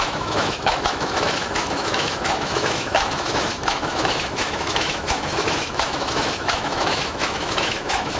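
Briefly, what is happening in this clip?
Power loom weaving a double-cloth Welsh tapestry bedspread, running at speed. It makes a dense, steady clatter of knocks as the wooden shuttles are thrown across from the shuttle box and the shafts rise and fall.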